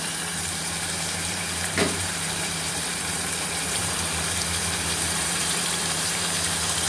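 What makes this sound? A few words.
hum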